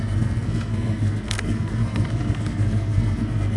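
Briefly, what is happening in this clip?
Boeing 777-300ER's GE90 jet engines in flight, a steady low rumbling roar.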